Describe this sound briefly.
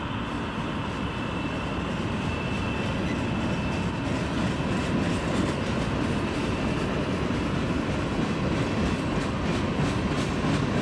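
HO-scale model freight train rolling past on the layout track: a steady rumble and clatter of wheels on rail.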